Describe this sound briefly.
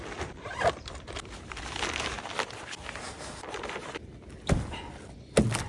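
Tent fabric and a padded ground mat rustling and crinkling as they are handled and set up, with scattered clicks and a few dull knocks.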